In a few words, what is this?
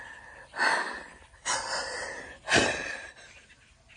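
breathing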